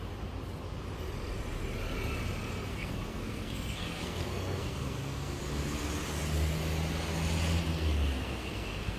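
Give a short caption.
Road traffic noise with a motor vehicle engine running, its pitch shifting as it speeds up and slows.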